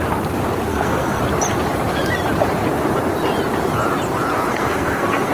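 Distant fowl calling: scattered short, faint calls over a steady low rumble and hiss.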